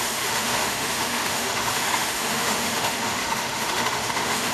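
Drill press running at slow speed with a flat file held against a spinning 1/4-20 machine screw, steadily rasping off part of its threads to make a narrow shank.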